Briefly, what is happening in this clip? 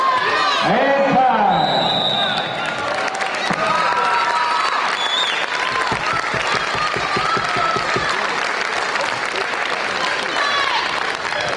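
Crowd of spectators shouting and cheering on fighters at a full-contact karate bout, many voices overlapping.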